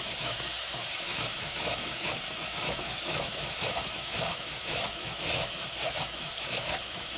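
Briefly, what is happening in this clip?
Ground meat sizzling as it fries in oil in a pot, while an onion is rubbed back and forth on a flat metal hand grater held over the pot, giving a quick repeated rasping.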